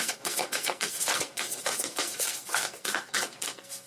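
A deck of oracle cards being shuffled by hand overhand: quick, irregular papery clicks and slaps of cards against each other, thinning out near the end.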